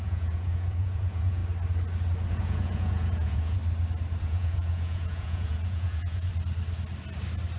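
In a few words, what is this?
diesel locomotive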